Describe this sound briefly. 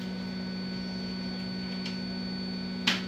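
Steady low electrical hum with a thin high whine over it, and a few light metallic clicks from a tool handled on a laptop motherboard.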